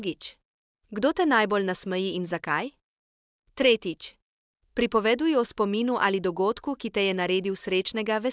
Speech > Solo speech
1. VESELJE - Osebna izkušnja
women, speech, questions, emotions, cards, happiness. The sounds were created using the WooTechy VoxDo app, where we converted the text with questions into an audio recording.